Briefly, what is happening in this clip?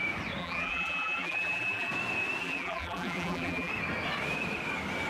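Storm wind forcing through the gaps around closed glass doors: a high, wavering whistle over a rough, steady rush of wind.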